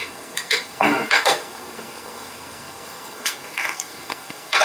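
Clicks and light knocks from handling a small plastic yeast vial and a glass mason jar, with a louder clatter near the end.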